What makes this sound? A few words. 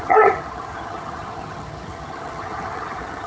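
dog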